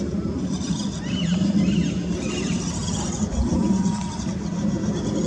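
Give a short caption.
Electric motor and gearbox of a 1/16 scale WPL Toyota Hilux RC truck running as it crawls over grass and rocky ground, the sound swelling and easing with the throttle.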